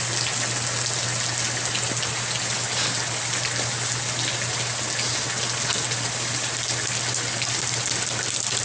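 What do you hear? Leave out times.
Steady rain falling on desert scrub, a dense hiss dotted with countless small drop ticks, over a low steady hum.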